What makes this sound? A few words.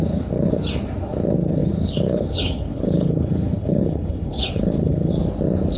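cat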